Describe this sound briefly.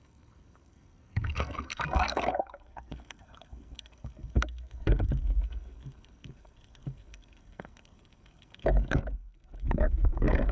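Wave surge heard underwater over a shallow rocky seabed at a surf break: irregular churning, gurgling and crackling water.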